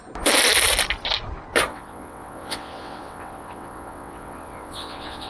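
A short rush of noise about half a second in, then a low, even outdoor background; near the end a fast, steady scrubbing begins: a toothbrush brushing teeth.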